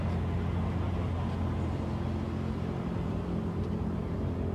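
An engine idling steadily nearby: an even, low, unchanging hum.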